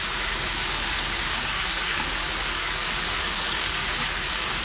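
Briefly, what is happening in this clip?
Pork and shrimp sizzling steadily in hot oil in a frying pan as they are stir-fried with scallion whites, with a couple of sharp clicks.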